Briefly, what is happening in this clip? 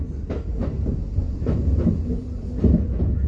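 Kintetsu 1233-series electric train heard from inside the car while pulling away from a station: a steady low running rumble with irregular clacks and knocks from the wheels over rail joints and points.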